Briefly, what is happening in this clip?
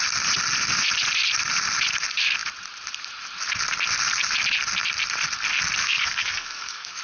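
Blizzard wind driving snow, a harsh crackling hiss that rises and falls with the gusts and briefly eases a few times.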